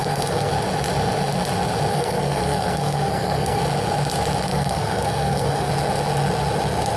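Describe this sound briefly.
Dual-shield flux-cored welding arc on ESAB 7100 wire under C25 gas, burning without a break as a vertical bead is laid. It makes a steady crackle peppered with fine pops, with no pauses in the arc.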